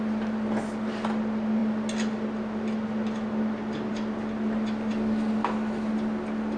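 Scattered light metallic clicks and taps of bolts and exhaust hardware being handled as the midpipe is bolted up to support it, over a steady electrical hum.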